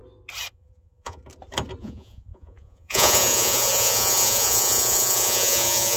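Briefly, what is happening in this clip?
Cordless impact wrench hammering on a stuck suspension bolt under the car, the bolt not wanting to move.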